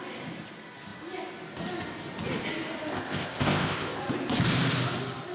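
Judoka grappling on tatami mats: bare feet shuffling and two loud, heavy thuds on the mats in the second half, with voices in the background.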